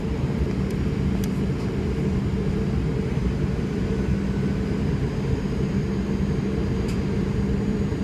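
Airliner cabin noise heard from a window seat in flight: a steady low rumble of engines and airflow with a constant low hum.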